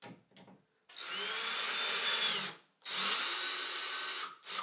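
18-volt cordless drill driving a screw through a steel L bracket into a wall anchor: two runs of about a second and a half each, the second higher in pitch, with a few short bursts before and after.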